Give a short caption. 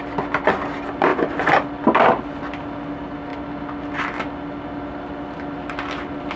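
Handling noise as a bicycle inner tube is taken out of its cardboard box and unrolled: scattered taps, clicks and rustles of cardboard and rubber, in irregular clusters with short quiet gaps.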